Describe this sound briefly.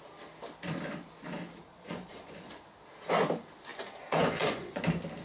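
Hand tap being set into a threaded bush held in a bench vise and wound in by hand, to finish a thread that was not fully cut. Irregular metal clinks and scrapes.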